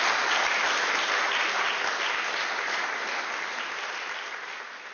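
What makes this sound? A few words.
applause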